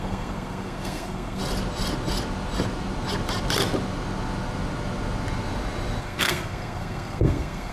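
Handling noises of a cordless drill and PVC trim boards on a plywood worktable: soft rubbing and scraping, two short sharp scrapes about three and a half and six and a half seconds in, then two knocks near the end, the drill being set down on the table.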